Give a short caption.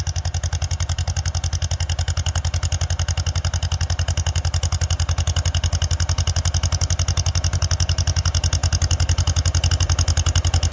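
Vintage John Deere two-cylinder tractor engine running under load while pulling a plough, with an even, rapid pulse. It gets gradually louder as the tractor approaches.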